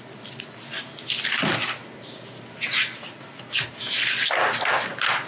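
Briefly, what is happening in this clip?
Hardcover picture book being opened and its pages turned by hand: the cover and dust jacket lifting and paper pages swishing and rustling, in several short bursts with light taps.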